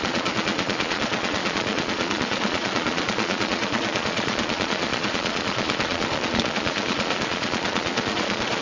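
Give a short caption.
Toko 810 small sheet-fed offset printing press running at speed, a fast, even mechanical clatter as it feeds and prints paper sheets.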